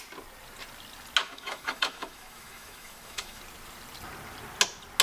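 Socket wrench clicking and clinking against metal as it is fitted to and worked on the rack's bolts: a series of separate sharp clicks, unevenly spaced.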